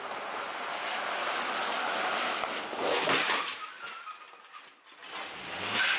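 Car crash: a vehicle's rising rumble, then a loud crunching collision with parked cars about three seconds in. After a short lull an engine runs again, with a few more sharp knocks.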